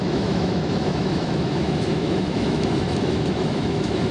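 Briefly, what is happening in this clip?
Steady cabin noise of an airliner in flight: a constant low rush of engines and airflow heard from inside the passenger cabin.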